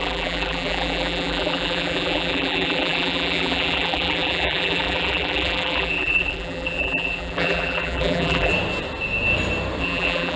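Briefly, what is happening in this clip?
Propane Mitsubishi FGC25K forklift's engine running as it drives.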